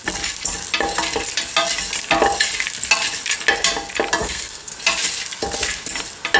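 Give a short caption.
Fennel seeds and dried red chilies sizzling in hot oil in a stainless steel pan, stirred with a spatula that scrapes and taps against the pan bottom.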